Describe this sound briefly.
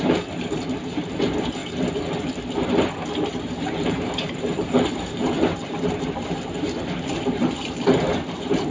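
Kitchen tap running into a stainless steel sink.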